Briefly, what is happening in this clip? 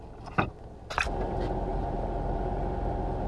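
Angle grinder on metal.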